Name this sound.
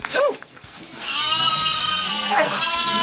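sheep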